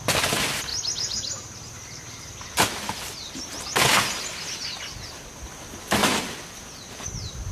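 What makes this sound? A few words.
spear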